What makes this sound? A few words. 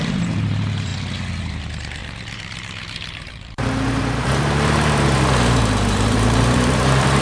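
bulldozer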